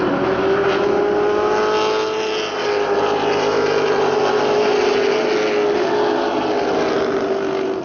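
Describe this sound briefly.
A field of short-track stock cars racing around a paved oval under full throttle, many engines running together. The engine note swells and drops in pitch and loudness as the pack goes by and laps.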